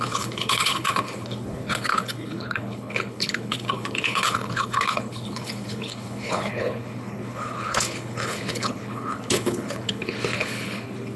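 Ice being bitten and crunched in the mouth close to the microphone: irregular clusters of sharp cracks and crunches with wetter chewing between them.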